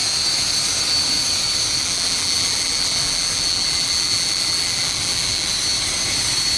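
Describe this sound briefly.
Several BAE Hawk T1 jets' Rolls-Royce Adour turbofans running steadily at taxi power: a loud rush of jet noise with a constant high-pitched whine on top.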